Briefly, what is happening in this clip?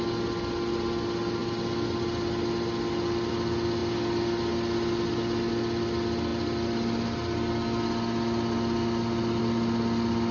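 Hydraulic baler's electric motor and pump unit running with a steady hum of several fixed tones that hold the same pitch and loudness.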